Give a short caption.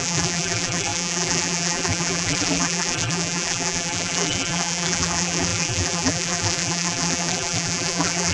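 Hogenakkal Falls on the Kaveri river: heavy white water pouring over rock ledges, a loud, steady rush.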